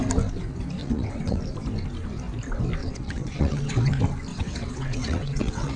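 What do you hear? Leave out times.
Choppy lake water splashing and lapping close to the microphone in small, uneven surges, with a steady low hum underneath.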